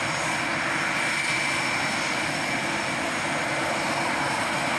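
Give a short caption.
Airbus A320's CFM56 turbofan engines running with a steady whine.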